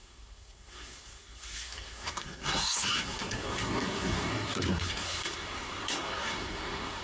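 Stateroom sliding glass balcony door being slid open, with a sharp knock about four and a half seconds in and a couple of lighter clicks after it. Once the door is open, a steady rush of wind and sea comes in.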